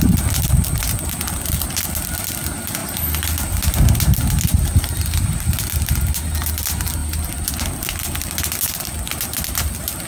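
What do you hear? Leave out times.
Petrol-soaked grass burning on the ground, crackling with many small sharp pops over a low, uneven rumble.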